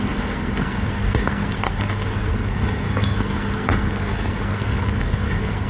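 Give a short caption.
Light rain pattering faintly on an umbrella canopy, with a few heavier drops landing sharply.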